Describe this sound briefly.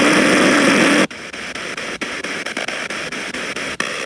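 P-SB7 Spirit Box radio sweeping down the FM band through a portable speaker.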